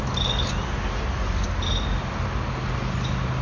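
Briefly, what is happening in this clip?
A steady low mechanical hum from machinery running in the background, with a few light clicks of small carburetor parts being handled.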